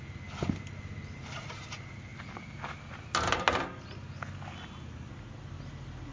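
Handling noise on a large steel tray as a cloth is laid over and lifted off steamed idlis: a knock about half a second in and a short, loud rustling clatter near the middle, over a low steady hum.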